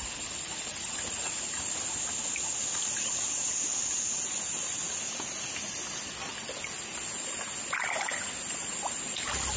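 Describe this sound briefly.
A steady, high-pitched drone of forest insects, with water trickling and a few light knocks and rustles.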